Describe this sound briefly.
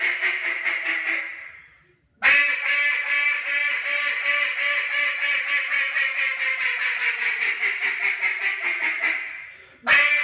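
Molded Black River Duck Calls Tyrant duck call blown in long runs of rapid quacks. Each run starts loud and trails slightly down in pitch, with short breaks between runs.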